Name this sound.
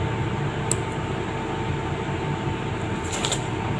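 computer mouse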